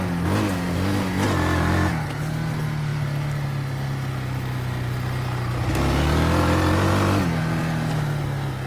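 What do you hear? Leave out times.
Kawasaki ATV engine running while riding.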